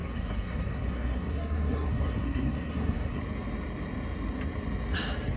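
A spanner clicks sharply once against a brake pipe union nut just after the start, with a fainter brief clink near the end, over a steady low rumble.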